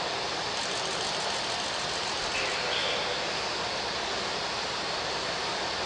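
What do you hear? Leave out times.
Steady background noise of an enclosed garage.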